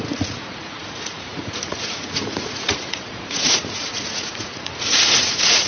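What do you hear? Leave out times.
Dry fallen beech leaves rustling and crackling as a hand works through the leaf litter.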